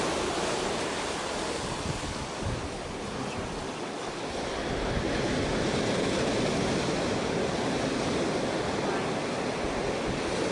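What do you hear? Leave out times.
Ocean surf washing over a rocky beach: a steady rush of waves rolling in and draining back, swelling louder a few times and easing between.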